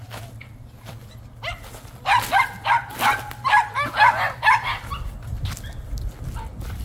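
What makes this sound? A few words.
dog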